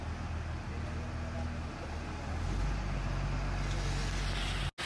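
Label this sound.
tipper truck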